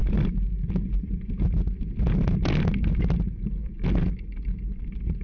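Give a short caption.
Bicycle ride heard through a handlebar-mounted camera: a loud, steady low rumble of vibration and wind on the microphone, with many sharp knocks and rattles from the camera mount jolting over bumps.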